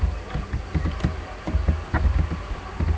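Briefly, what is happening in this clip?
Typing on a computer keyboard.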